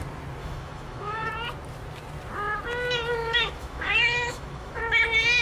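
Young kittens mewing: a series of about five short, high-pitched mews, beginning about a second in.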